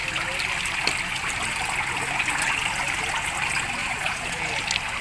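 Water flowing and trickling steadily through tiered tubifex-worm culture tanks.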